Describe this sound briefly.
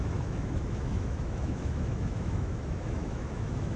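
Water rushing steadily over a concrete lake spillway, an even roar of running water.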